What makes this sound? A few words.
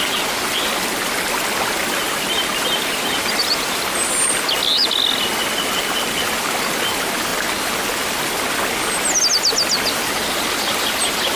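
birds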